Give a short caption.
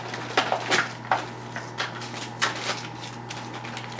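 Small package being handled and opened by hand.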